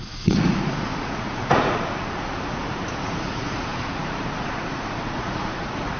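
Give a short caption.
A handheld microphone is set down on the pipe organ's wooden console.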